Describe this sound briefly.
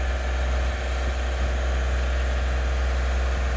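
Genie S-40 boom lift's engine running at a steady speed, a constant low drone, while the turret swings the boom around.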